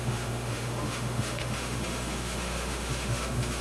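Steady low electrical hum, with faint small ticks and scratches scattered over it.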